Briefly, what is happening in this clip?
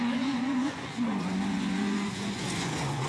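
Peugeot 106 16V rally car's four-cylinder engine revving hard on a special stage. The engine note climbs and falls again and again as the car accelerates, shifts gear and lifts for corners. The sound jumps abruptly a few times where one pass cuts to the next.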